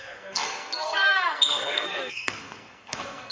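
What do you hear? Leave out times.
Basketball game sounds in a large echoing gym.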